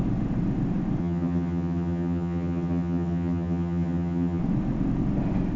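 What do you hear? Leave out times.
Steady low drone of a stationary car running, heard from inside the cabin.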